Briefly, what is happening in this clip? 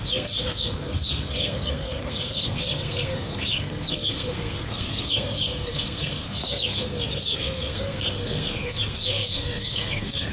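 Small birds chirping continuously, many short high chirps overlapping in a dense, busy chatter.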